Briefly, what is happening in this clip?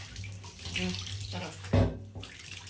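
Water running from a handheld shower head onto a whole fish in a bathtub, rinsing it.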